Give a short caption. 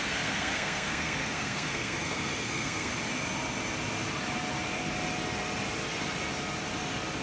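Woodworking factory machinery, a CNC mortising machine among it, running with a steady noise and a faint steady hum.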